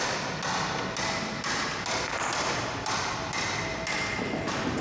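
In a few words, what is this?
automaton mechanism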